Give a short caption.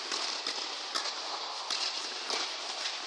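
Tennis rally on a clay court.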